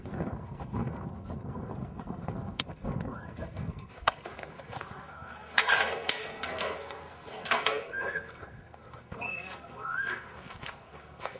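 A fence rattling, with several sharp clanks, as someone climbs onto it, and faint voices in the background.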